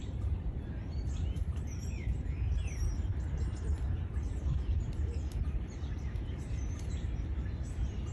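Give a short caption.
Birds chirping.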